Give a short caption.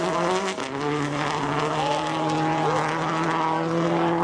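Rally cars at full speed on a gravel special stage, their engines revving hard and dropping back again and again as they shift gears through the bends. The car sounds come in several passes.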